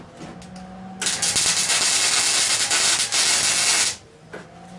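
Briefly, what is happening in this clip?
Electric arc welding.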